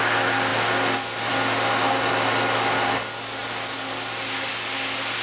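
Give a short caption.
Niigata HN100B horizontal machining center running with its power on: a steady machine hum made of several constant tones, while its rotary pallet table turns.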